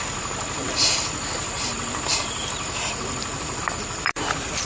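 Insects buzzing steadily at a high pitch while a stone pestle mashes chili paste in a mortar with soft squelching strokes; two sharp knocks about four seconds in, the second louder, then the sound breaks off abruptly.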